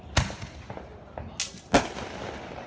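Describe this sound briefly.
Fireworks going off: a series of sharp bangs, about four main ones.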